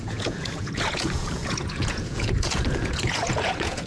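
Water lapping against a small outrigger boat's hull with wind on the microphone, and scattered light clicks and rustles as monofilament fishing line is pulled in by hand.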